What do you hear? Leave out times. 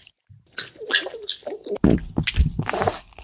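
A pug chewing watermelon close to a microphone: irregular wet, crunchy bites coming in clusters.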